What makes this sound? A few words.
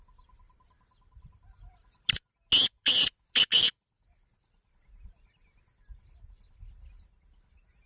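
bird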